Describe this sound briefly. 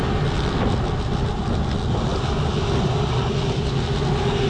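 Wind rushing over the microphone of a bike-mounted camera while riding, mixed with the steady noise of road traffic.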